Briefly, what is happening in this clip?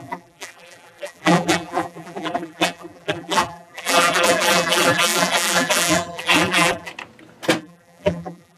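Cordless drill with a socket spinning the 10 mm nuts off the studs of a boiler's combustion blower and gas valve assembly, in about five short runs with pauses between.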